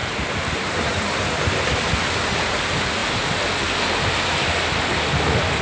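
Floodwater rushing across a street, a steady loud wash of flowing water.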